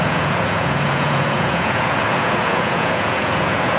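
Steady road traffic: cars driving along a street, a low engine hum over tyre and road noise, the hum strongest in the first couple of seconds.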